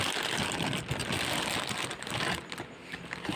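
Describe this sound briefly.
Clear plastic packaging bags crinkling and rustling as they are handled, in repeated stretches with short pauses, with a couple of sharp taps.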